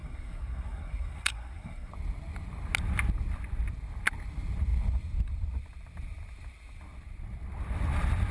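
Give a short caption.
Wind buffeting the microphone of a camera flying on a kite.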